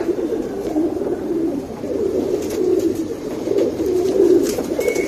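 Domestic pigeons cooing steadily, low overlapping coos that run on without a break.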